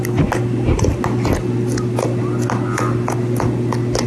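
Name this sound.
slime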